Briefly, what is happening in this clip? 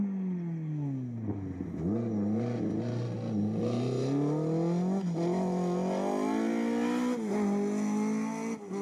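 BMW E30 rally car engine on a stage.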